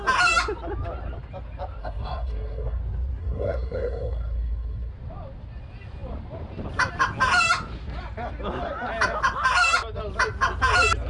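Men whooping and hollering in high, crowing-like calls, in three loud bouts (just after the start, about seven seconds in, and again near the end) with a softer sliding call in between, over a steady low rumble.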